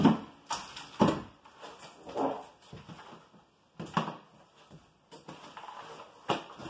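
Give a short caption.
Old horsehair plaster being pried off wooden lath.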